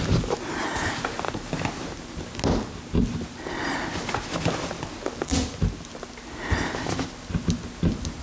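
Hands working a windshield glass loose from its stuck old rubber gasket: soft rubbing and scraping with a few light knocks, and two sharp clicks about three seconds apart.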